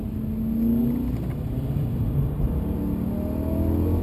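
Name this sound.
car engine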